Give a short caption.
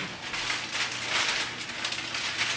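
A short bell-like chime that dies away.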